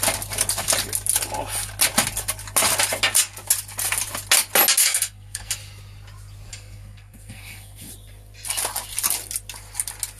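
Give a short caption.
Plastic casing parts and a circuit board being handled and pried apart, with many clicks and rattles. Short runs of a cordless drill-driver backing out screws come in now and then.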